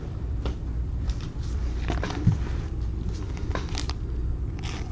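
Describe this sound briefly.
Gloved hands handling trading cards and sliding one into a clear plastic sleeve: soft card rustling, plastic crinkling and light clicks over a low steady hum.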